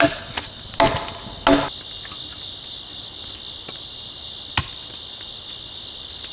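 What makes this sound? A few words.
crickets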